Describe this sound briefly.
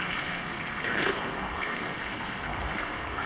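Hot-spring water trickling and flowing steadily in an indoor bath, with a few brief splashes.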